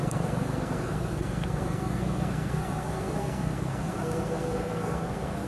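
Steady low rumble of distant road traffic with faint voices in the background, and two light clicks early on.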